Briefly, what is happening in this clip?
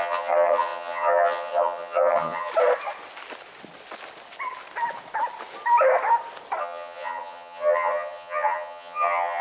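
A pack of rabbit hounds baying on a rabbit's trail, many voices overlapping in full cry.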